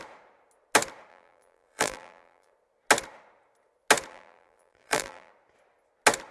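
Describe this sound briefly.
An AR-15-style carbine is fired from inside a vehicle's cab.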